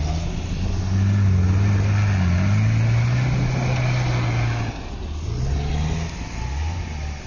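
Off-road SUV's engine revving hard under load as the vehicle claws through a sandy pit, wheels spinning and spraying sand. The revs climb and hold high for several seconds, drop about four and a half seconds in, then rise again briefly.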